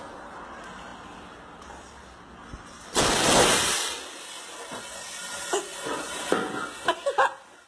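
A tyre bursts on a wheel in a tyre workshop: a sudden, very loud bang with a short rush of noise about three seconds in. Several sharp knocks and bangs follow near the end.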